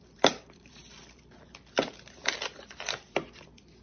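Plastic spice shaker bottles being set down and shuffled on a table, with a sharp knock about half a second in and then a quick run of lighter knocks and clicks. Plastic grocery bags crinkle a little.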